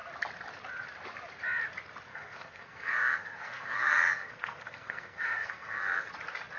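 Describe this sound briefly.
Birds calling.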